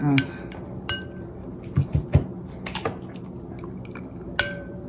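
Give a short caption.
Someone eating oatmeal: a metal spoon clicks and scrapes against a ceramic bowl several times, a few clinks ringing briefly, with chewing and mouth sounds between. A faint steady hum lies underneath.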